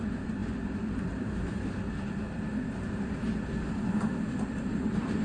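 BDs450 passenger coach running along the rails, heard from on board the last coach: a steady low rumble of wheels and bogies, with a few faint clicks about three and a half to four and a half seconds in.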